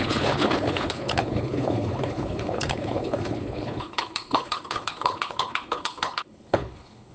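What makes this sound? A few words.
electric kettle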